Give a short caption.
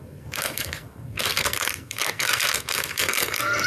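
Crinkly plastic lollipop packet being handled and crinkled by hand while it is opened: a dense, continuous run of crackles.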